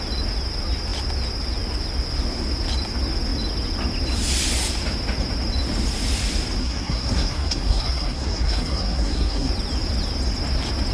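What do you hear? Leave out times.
Steady high-pitched insect chirring over the low rumble of an approaching diesel freight locomotive, which grows slowly louder.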